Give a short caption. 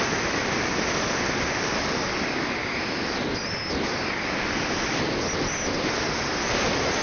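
Wind rushing over an onboard camera's microphone as a Multiplex Heron RC glider glides down.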